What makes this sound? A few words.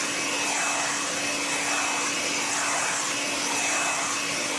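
hair dryer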